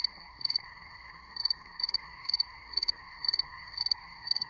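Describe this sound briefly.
Night pond ambience.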